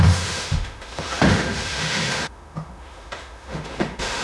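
A wicker storage basket is set down with a thump, then knocked and shuffled into place with rustling. After that come a few light clicks as a desk lamp is stood on it and its arm adjusted.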